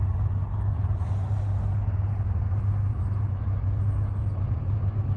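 Steady low engine drone from vehicles nearby, with a constant wash of street noise and no car passing.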